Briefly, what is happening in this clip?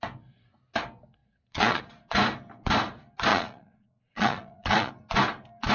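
Hammer striking a steel impact socket to drive a ball bearing into a cast-aluminium snowmobile chain case. A few light knocks come first.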